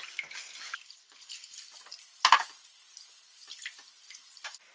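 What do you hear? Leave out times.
Wooden spatula stirring sugar syrup in a stainless steel saucepan: irregular small splashes and light clicks against the pan.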